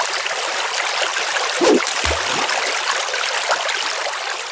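Steady rush of running water, with one loud sharp hit about two seconds in and a duller thump just after.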